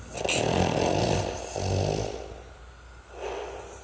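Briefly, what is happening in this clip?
A sleeping Cavalier King Charles Spaniel snoring with its nose right against a microphone.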